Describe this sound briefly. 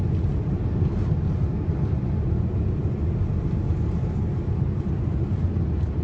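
Boeing 787 airliner at takeoff heard from a window seat in the cabin: a loud, steady low rumble of engines and wheels on the runway.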